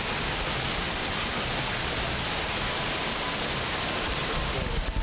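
A mountain stream cascading over rocks, with a steady rushing sound. A few low thumps come near the end.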